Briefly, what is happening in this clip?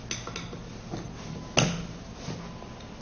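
A screwdriver knocking and clicking against a scooter wheel's hub and tire as the tire bead is levered on.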